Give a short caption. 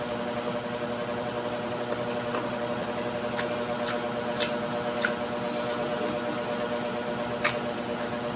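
Chewing crispy fried pork belly: scattered faint crunching clicks at irregular moments, over a steady low background hum.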